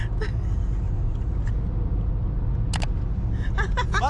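Steady low rumble of a car driving, heard from inside the cabin: engine and road noise, with a sharp click about three seconds in.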